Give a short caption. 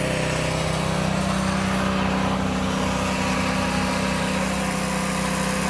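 Small petrol engine of a portable truck-wheel polishing machine running steadily, driving a spinning polishing head against an aluminium wheel.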